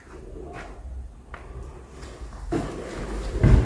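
Mostly near silence, with a few faint knocks and low thumps that grow a little louder near the end.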